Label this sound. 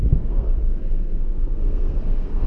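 pickup truck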